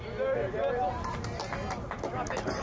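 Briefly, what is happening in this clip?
People talking close by.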